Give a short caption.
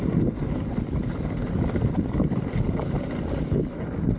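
Wind buffeting the microphone with a steady rumbling rush, as when moving fast down a ski slope.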